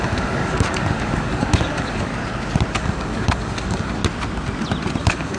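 A football being kicked back and forth, with about six sharp thuds at irregular intervals over a steady outdoor background noise.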